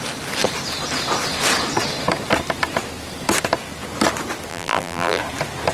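Footsteps crunching through dry leaf litter on a forest floor, an uneven run of rustling crunches and sharp cracks.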